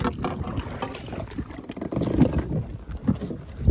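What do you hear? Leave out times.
Handling noise from a fishing rod and spinning reel while a fish is hauled up: rapid irregular clicks, knocks and rustling.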